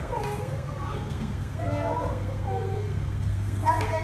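Young children's high-pitched voices calling out and squealing in short gliding snatches, over a steady low hum.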